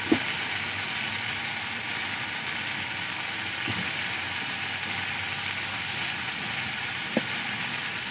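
Onion and spice masala sizzling steadily in mustard oil in an iron kadai as boiled dough fingers are dropped in, with three faint knocks spread through it.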